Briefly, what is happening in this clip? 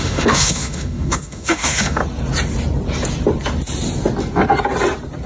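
Paper notecards being handled and slid over a bento box, light rustles and soft taps coming and going over a low steady room hum.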